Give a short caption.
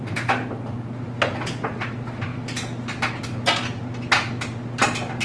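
LG Mega Capacity clothes dryer tumbling a load of stuffed animals: a steady low motor hum under frequent, irregular clicks and knocks from the load striking the drum.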